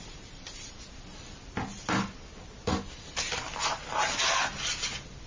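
Hands handling a smartphone, its box and a phone case on a desk. Two sharp knocks come a little under a second apart about two seconds in, followed by a couple of seconds of rustling and scraping.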